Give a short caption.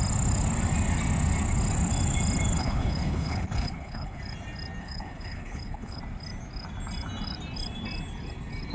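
Meadow insects chirping.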